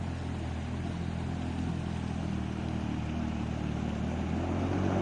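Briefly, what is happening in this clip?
Can-Am Outlander 650 ATV's V-twin engine running as it drives through a shallow river, getting steadily louder as it approaches.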